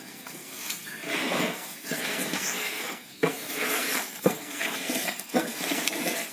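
Hands scooping dark potting soil out of a plastic sack: rustling and scraping of soil against the sack, with a few sharp knocks in the second half.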